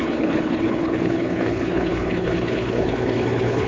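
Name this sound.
boat engine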